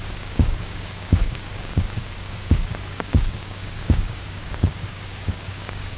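Heartbeat thumps, a little more than one a second, over a steady low hum, growing weaker near the end as a dog's heart fails from blood loss.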